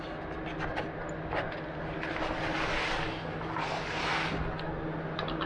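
Hands scraping, rubbing and clicking against plastic bumper trim and wiring under a van's front bumper, in irregular bursts over a steady low hum.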